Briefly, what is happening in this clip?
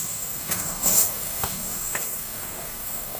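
Low background hum with a few faint, scattered clicks and light knocks from a plate being handled.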